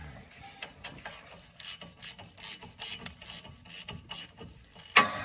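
Ratchet wrench clicking as it tightens a caliper bracket bolt on a front brake, a run of clicks about two or three a second, with one sharp metallic knock near the end.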